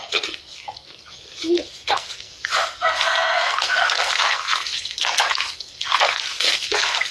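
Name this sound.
rooster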